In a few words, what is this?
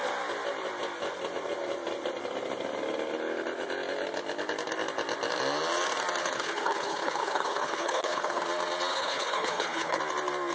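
outboard motor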